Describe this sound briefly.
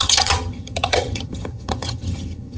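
Thin plastic wrapper crinkling and tearing as it is peeled off a stick of epoxy putty, in irregular sharp crackles.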